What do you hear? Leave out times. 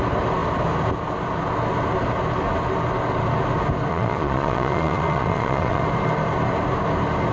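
John Deere 6230 Premium tractor's four-cylinder turbo-diesel running steadily under way, heard from inside the cab, with a thin, steady, high turbo whistle over the engine.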